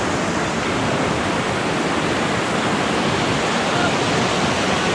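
A fast mountain river rushing steadily over rocks and rapids.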